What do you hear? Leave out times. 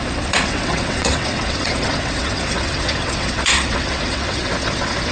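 Fatty pork bubbling in a dark sauce in a stainless steel saucepan, a steady hiss.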